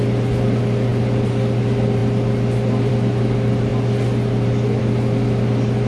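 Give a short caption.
Steady hum of an electric motor and fan, a low even drone with a few fixed tones that never changes. A few faint taps now and then as chopped peppers are laid on a mesh tray.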